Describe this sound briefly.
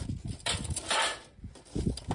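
Wooden kindling sticks and lumps of charcoal being handled for a campfire.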